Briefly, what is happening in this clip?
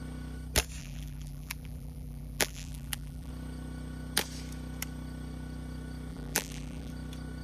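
Air gun shots.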